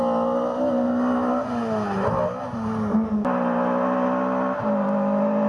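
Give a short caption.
Lada VFTS rally cars' four-cylinder engines revving hard at full attack, the pitch climbing and dropping over and over with gear changes and lifts. It is several passes joined by abrupt cuts.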